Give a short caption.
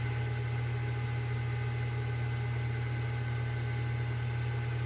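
Metal lathe switched on and running at a steady speed: a steady motor and spindle hum with a faint higher whine from the drive.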